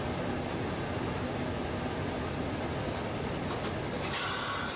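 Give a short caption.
Coaster commuter train heard from inside its leading cab car: a steady train rumble while it barely moves.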